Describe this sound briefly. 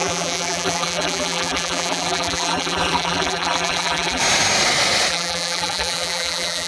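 Homemade turbocharger-based turbojet spinning during a start attempt.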